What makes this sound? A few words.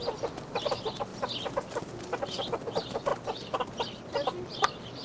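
chicken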